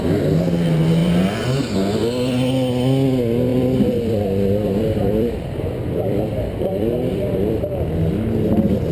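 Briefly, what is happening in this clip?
1981 Can-Am MX-6B 400's single-cylinder two-stroke engine under racing load, its pitch rising and falling again and again as the throttle is worked through the gears.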